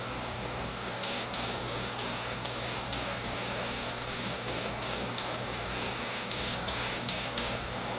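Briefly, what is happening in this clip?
Airbrush spraying paint in short bursts of hiss as the trigger is worked on and off.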